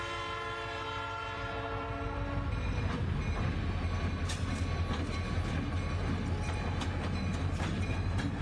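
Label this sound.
train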